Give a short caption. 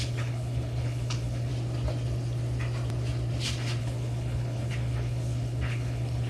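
A steady low hum.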